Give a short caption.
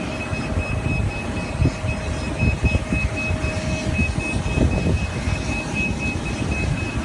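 Passenger boarding bridge's warning beeper sounding a high-pitched tone in rapid, even pulses, over a steady background of rumble and noise.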